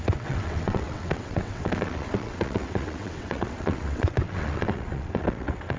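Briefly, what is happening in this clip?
Aerial fireworks display: a dense, continuous crackle of many small pops and bangs from bursting shells, with a low rumble underneath and now and then a louder single crack.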